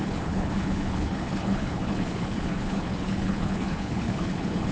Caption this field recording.
Enregistrement en roulant dans la galerie du tunnel du Chat destinée aux cyclistes et piétons, un léger faux plat montant suivi d'un faux plat descendant, vent dans le dos. Un endroit dont on apprécie la fraîcheur en cette période de chaleur. Bruit de fond de la ventilation .